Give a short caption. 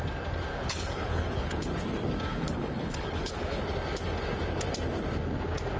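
Dubbed-in freight train sound.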